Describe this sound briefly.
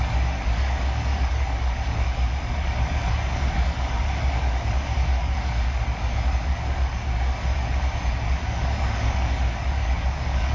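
Single-engine light aircraft's engine and propeller running steadily in flight, a low drone mixed with rushing airflow over the outside-mounted microphone.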